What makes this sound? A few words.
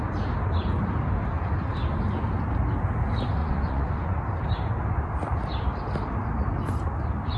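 bird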